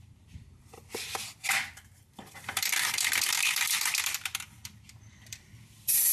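Aerosol spray paint can handled: a couple of sharp clicks as the cap comes off, then the can is shaken, its mixing ball rattling rapidly for about a second and a half. About six seconds in, the nozzle is pressed and the spray hisses steadily.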